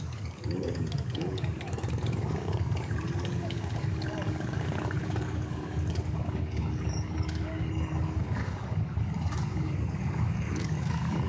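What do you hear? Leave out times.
A group of motorcycle engines running and riding slowly past in a line, making a steady low rumble, with people talking over it.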